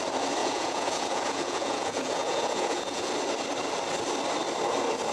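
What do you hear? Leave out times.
Passenger train running at speed, heard from the rear of its last carriage: steady noise of the wheels running on the rails.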